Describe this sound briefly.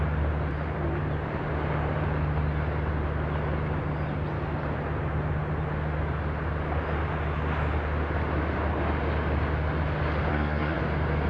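A steady low engine hum under a continuous outdoor rushing noise.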